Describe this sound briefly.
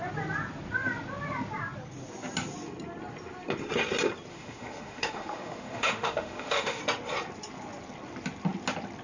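A metal spatula knocks and scrapes against an aluminium kadai while a curry is stirred, over a low simmering sizzle.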